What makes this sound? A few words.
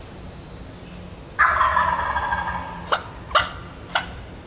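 turkey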